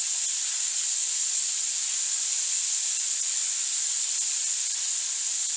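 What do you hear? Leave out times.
Chicken wings deep-frying in hot oil in a wok: a steady sizzle.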